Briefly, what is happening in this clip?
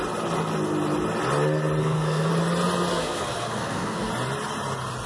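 Vintage Ski-Doo Elite twin-track snowmobile with a swapped-in Ski-Doo Formula 700cc two-stroke engine running, its pitch rising and falling as the throttle is opened and eased off several times.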